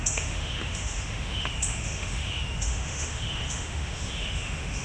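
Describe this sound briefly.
Woodland evening ambience.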